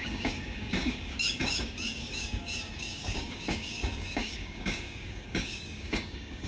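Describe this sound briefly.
Electric passenger train passing close by: a rumble that builds as the locomotive nears.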